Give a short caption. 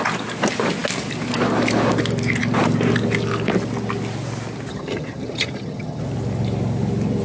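Doberman eating raw food from a stainless steel bowl.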